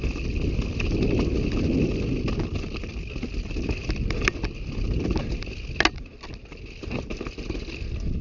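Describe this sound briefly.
Wind buffeting and trail rumble on a helmet- or bike-mounted action camera's microphone as a downhill mountain bike descends a rough dirt and rock trail, with scattered sharp clacks and rattles from the bike hitting rocks and roots.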